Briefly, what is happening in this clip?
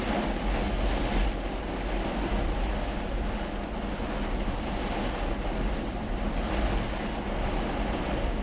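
Steady noise of a car driving on wet roads in heavy rain: a constant hiss of tyres and rain over a low engine and road rumble.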